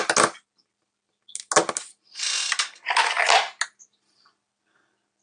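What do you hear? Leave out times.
Plastic coloring markers clicking and clattering against each other as they are picked through, in three short bursts.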